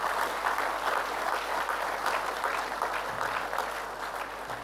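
Audience applauding, a dense patter of many hands clapping that begins to die away near the end.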